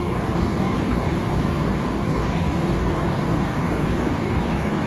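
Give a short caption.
A Long Island Rail Road electric train standing at the platform with its doors open, humming steadily with a low rumble and a few held tones from its onboard equipment.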